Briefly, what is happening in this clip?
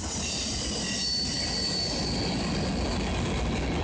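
Freight cars of a mixed freight train of covered hoppers and boxcars rolling past close by, with a steady low rumble of wheels on rail.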